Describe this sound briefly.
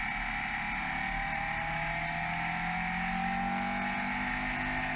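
Formula Vee racing car's air-cooled Volkswagen flat-four engine, heard on board at racing speed.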